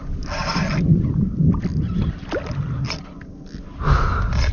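Water splashing and sloshing around a fishing kayak as a hooked snook thrashes at the surface, in short noisy bursts about half a second in and again near the end.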